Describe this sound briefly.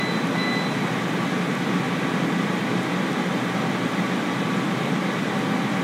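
Steady low hum and hiss of room tone, with no distinct events.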